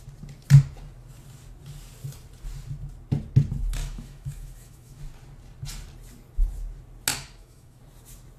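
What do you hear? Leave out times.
A stack of baseball cards being flipped through by hand: irregular snaps and slaps of card stock against card stock, some much louder than others, over a steady low hum.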